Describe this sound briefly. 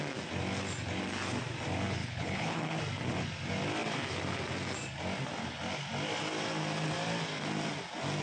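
Brush cutter powered by a Honda GX35 four-stroke engine, running at high revs while cutting grass, its pitch rising and falling as the head sweeps through the growth, with a few brief dips in speed.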